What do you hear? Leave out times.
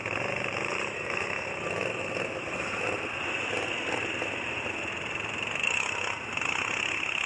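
Quad bike (ATV) engines running, revving up and down several times.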